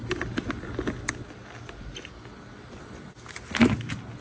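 Light handling noise of hands on the dirt bike's plastic bodywork: scattered small taps and clicks, a quiet stretch, then a few louder clicks, the sharpest near the end.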